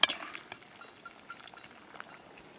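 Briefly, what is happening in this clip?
Potato curry frying in a metal pan over a wood fire with a low sizzle.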